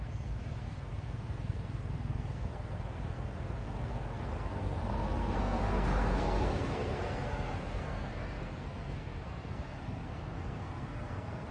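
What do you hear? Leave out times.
Steady low rumble of road traffic.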